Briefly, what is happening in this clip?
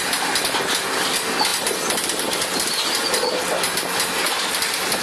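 Zhuzhou Innotran track-laying machine working over new track: a dense, steady mechanical clatter of metal clicks.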